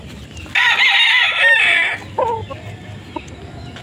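A rooster crowing once, a call of about a second and a half with a wavering pitch, followed by a couple of short, softer calls.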